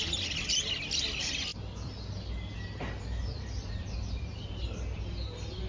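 Many caged lovebirds chattering in dense, loud high-pitched chirps, cut off abruptly under two seconds in; after that only fainter scattered bird chirps over a low steady hum.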